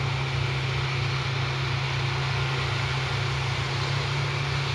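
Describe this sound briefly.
New Holland CX8090 combine harvester running steadily at work.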